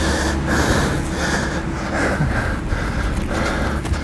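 A man breathing in short, quick puffs, about two a second, as he spins round and round a football.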